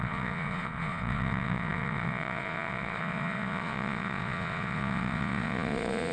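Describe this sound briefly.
Open-wheel single-seater race car's engine at racing speed, heard onboard.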